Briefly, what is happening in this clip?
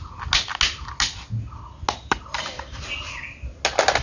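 Black plastic toy pistol clicking sharply as its mechanism is worked in the hands, about eight separate snaps at uneven intervals.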